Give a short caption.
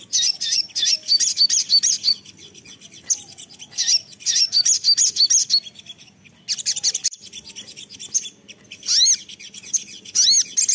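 Olive-backed sunbird (sogon) singing.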